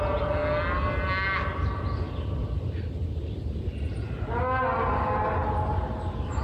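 Cows mooing: two long moos. The first rises in pitch and ends loudest about one and a half seconds in; the second starts about four and a half seconds in.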